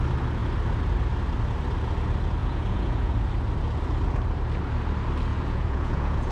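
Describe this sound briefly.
Heavy truck engine idling steadily.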